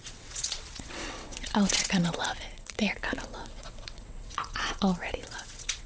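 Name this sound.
woman's voice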